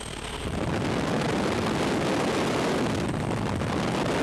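Slipstream wind rushing across the microphone of a camera held out of the open door of a jump plane in flight: a dense, steady rush of air that swells about a second in and stays loud.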